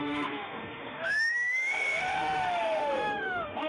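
Crowd cheering, joined about a second in by a loud motocross bike engine revving up and down for about two seconds.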